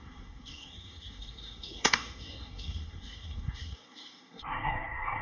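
Single sharp crack of a Blanca air pistol firing a pellet, about two seconds in. Birds chirp repeatedly behind it.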